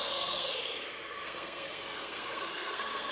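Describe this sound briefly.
Handheld blow dryer running with a steady rush of air as it is swept over a canvas to blow wet acrylic paint across it.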